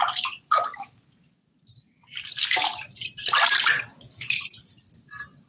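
Water splashing in a kitchen sink as pickled mustard greens are rinsed by hand to wash out sand. It comes in uneven gushes, with a short pause about a second in.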